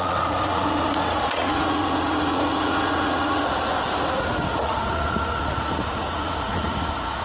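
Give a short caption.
Linde H25T LPG forklift running with its hydraulics in use: four short bursts of hiss as the forks are moved.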